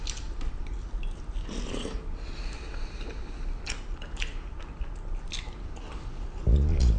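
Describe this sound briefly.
Two people eating fast: chewing and biting on fried meat cutlets, with scattered short clicks of a metal spoon against a ceramic soup bowl.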